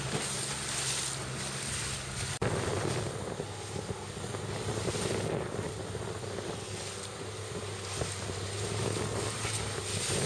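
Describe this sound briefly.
A motorboat engine drones steadily under wind on the microphone and water rushing and splashing against a hull.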